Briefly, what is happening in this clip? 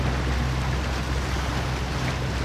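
Steady low ship's engine drone over the noise of wind and moving water.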